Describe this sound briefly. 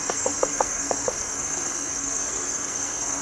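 Steady high-pitched drone of forest insects.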